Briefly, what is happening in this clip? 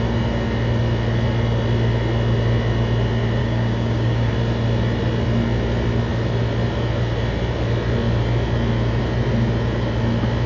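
Steady machine hum: a low drone with a fainter tone above it and faint high whining tones, unchanging throughout.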